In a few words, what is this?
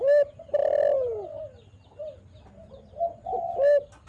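dove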